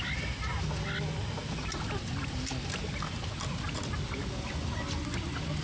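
Caged quails chirping softly, mostly in the first second or so, over a steady low rumble. Two sharp clicks, about two and two and a half seconds in, are the loudest sounds.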